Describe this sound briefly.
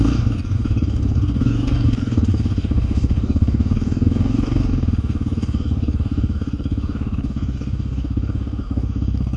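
Yamaha Raptor 660 quad's single-cylinder four-stroke engine running under way, the revs rising and falling with the throttle.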